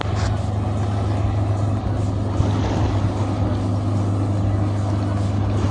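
Motorboat engine running at speed in a steady drone as the boat passes, towing a water-skier.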